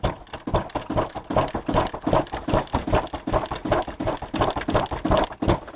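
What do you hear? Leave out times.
Ratchet wrench clicking in quick repeated strokes while loosening a buried serpentine-belt tensioner bolt.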